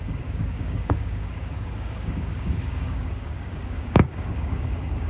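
Fireworks shells bursting some way off: a dull bang about a second in and a much louder, sharper bang about four seconds in, over a steady low rumble.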